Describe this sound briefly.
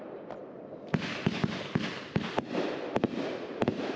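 Consumer fireworks going off.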